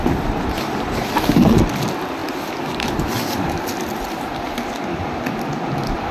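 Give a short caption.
A knife slitting the packing tape along a cardboard box's seam, with scraping and light rustling over a steady background hiss.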